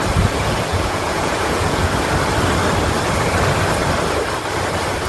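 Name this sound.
rain and wind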